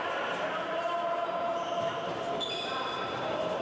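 Indoor futsal play: the ball bouncing and being kicked on the hall floor, with players' shouts, all echoing in the large sports hall.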